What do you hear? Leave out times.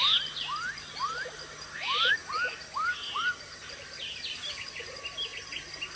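Forest animal chorus: many short chirping calls sweeping up and down in pitch, over a steady high insect-like hum.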